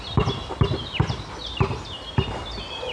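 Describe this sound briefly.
A basketball being dribbled on an outdoor hard court.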